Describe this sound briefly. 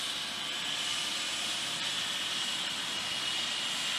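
Eurocopter EC135 twin-turbine helicopter running on the ground with its main rotor turning, a steady turbine whine over the rotor and engine roar.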